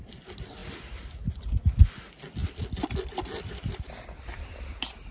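Plastic knife and fork scraping and sawing through a grilled steak on a paper plate, with small clicks and a few soft low thumps, the loudest about two seconds in.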